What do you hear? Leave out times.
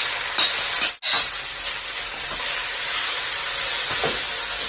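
Mutton curry sizzling as it is spooned onto rice frying in oil in a pot on a gas hob.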